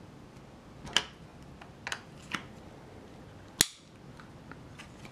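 Small plastic clicks and taps from a Kestrel 5500 weather meter's battery compartment as a lithium battery is put in and the battery door is closed, the loudest a sharp snap about four seconds in, followed by a few faint ticks.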